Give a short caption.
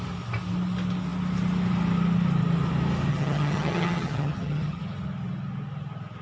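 A motor vehicle passing close by.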